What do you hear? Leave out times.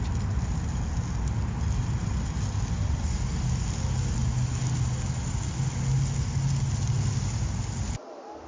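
Ice block sizzling on the hot grate of a charcoal barbecue: a steady hiss over a low outdoor rumble.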